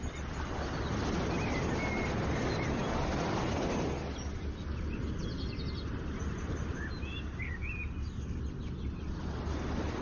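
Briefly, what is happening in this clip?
Nature ambience.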